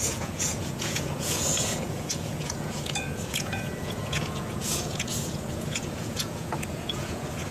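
Two people eating stir-fried instant noodles with chopsticks: slurping and chewing, with scattered sharp clicks throughout.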